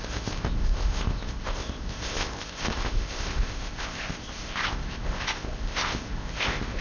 Soundscapes > Nature
footsteps marshy ground 1
walking in May in the marshy fields of the island of Foula. Recorded with a zoom H5